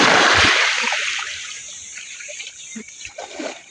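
A brief rush of splashing water that swells and fades over about a second, followed by faint scattered clicks and knocks.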